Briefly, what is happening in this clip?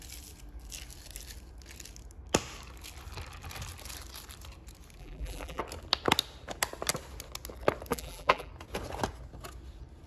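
Plastic takeout packaging being handled: crinkling.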